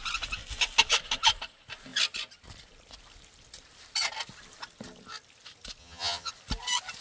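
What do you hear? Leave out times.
A hand-pulled cylindrical roller worked back and forth over a layer of dry straw, squeaking and creaking in quick runs of clicks over the crunch of the straw. It goes in three spells with short pauses between.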